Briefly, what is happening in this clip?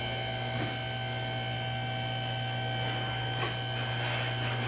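Car lift's electric hydraulic pump motor running with a steady hum, raising a car, with a few faint clicks along the way.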